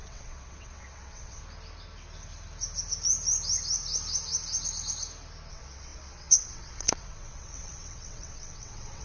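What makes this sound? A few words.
bird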